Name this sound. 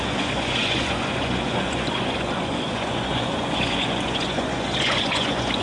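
boat engine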